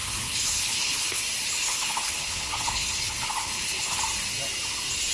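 Steady high-pitched insect drone with a bird's short chattering calls, each a quick run of three or four notes, repeating about once or twice a second from about one and a half seconds in. A single sharp snap about a second in.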